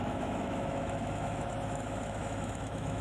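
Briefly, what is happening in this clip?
Engines of a tracked rice combine harvester and its tracked carrier running steadily.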